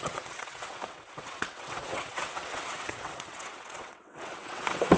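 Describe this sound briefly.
Plastic bubble wrap crinkling and crackling as it is handled and pulled out of a cardboard shipping box.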